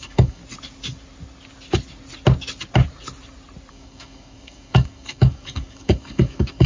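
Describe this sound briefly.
Green ink pad tapped again and again onto a rubber stamp to ink it, the pad being not very juicy.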